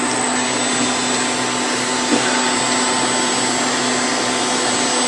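MakerGear M2 3D printer running steadily, homing its axes at the start of a print: an even fan-like whir with a faint constant hum.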